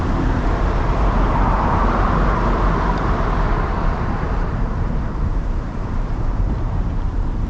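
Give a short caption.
Road traffic heard from a moving bicycle.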